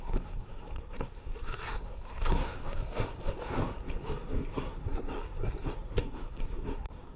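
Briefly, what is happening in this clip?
Close-miked biting and chewing of hard frozen ice pieces: continuous crunching and cracking with many sharp snaps, over a steady low hum.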